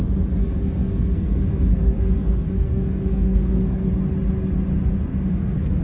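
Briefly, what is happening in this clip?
Airbus A321 cabin noise while taxiing: a steady low rumble from the engines and the rolling aircraft.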